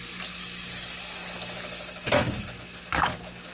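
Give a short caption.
Tortilla pieces frying in a pan of hot oil, a faint steady sizzle, broken by scattered sharp clicks of metal tongs against the pan as the pieces are turned and lifted out.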